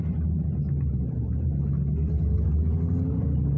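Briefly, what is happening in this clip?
PAZ 32054 bus engine heard from inside the cabin as the bus pulls away and accelerates.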